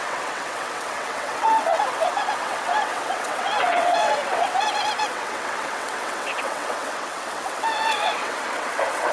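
A family of whooper swans giving honking calls in uneven runs: a burst of several calls in the first half, then a few more near the end.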